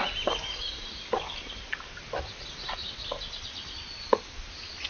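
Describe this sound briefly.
Scattered knocks and scrapes of a utensil in a cooking pot as ground tomato paste is added to fried onions and stirred. Birds chirp throughout in the background.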